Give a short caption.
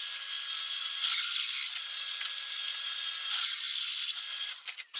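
Bench drill press running with a steady hum while its bit cuts 10 and 12 mm holes through a steel plate, a harsh high scraping.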